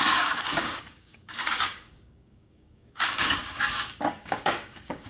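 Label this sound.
wooden rack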